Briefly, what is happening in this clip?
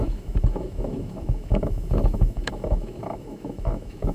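Kayak paddling: the paddle blade striking and pulling through the water on alternate sides in a steady rhythm, with water splashing off the blade on each stroke.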